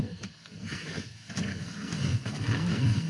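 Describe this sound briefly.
Someone climbing into a pickup's driver seat: shuffling and rustling of body and clothing against the seat.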